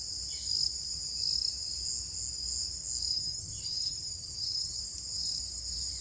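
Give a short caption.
Insects trilling in a steady high-pitched chorus.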